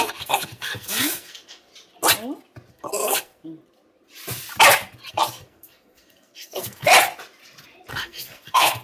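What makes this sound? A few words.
dog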